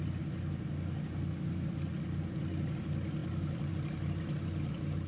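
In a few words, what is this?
engine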